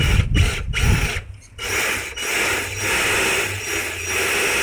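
Electric drive motor and gears of a 6x6 RC rock crawler whirring in short throttle blips, then running steadily under load for about four seconds as it climbs over rocks.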